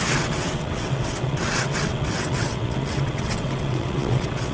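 Foam sponge brush rubbing over a wet, acrylic-painted canvas in repeated short strokes, spreading the black base coat.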